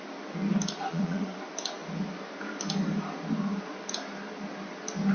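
Computer mouse button clicking faintly, a series of short clicks, several in quick pairs, as lines are placed and bent with the curve tool in a paint program.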